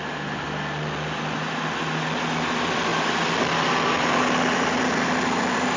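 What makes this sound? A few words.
diesel train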